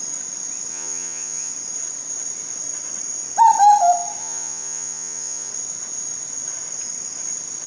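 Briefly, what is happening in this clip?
Steady high-pitched insect drone.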